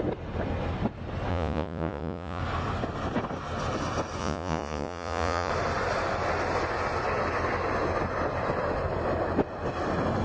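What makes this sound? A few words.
machinery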